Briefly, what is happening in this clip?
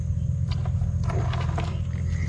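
A steady low hum, with faint splashes of water as crayfish are handled in a shallow, water-filled plastic tub.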